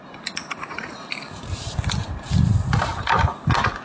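Hands handling a smartwatch, its charging cable and its plastic-and-card box tray: a string of small clicks, taps and light knocks that gets busier and louder from about two seconds in, as the watch is pulled from its moulded tray.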